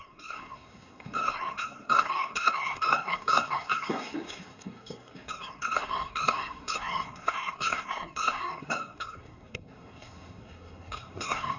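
Whippets barking in quick, high-pitched runs of about four barks a second, in three bouts with short pauses between.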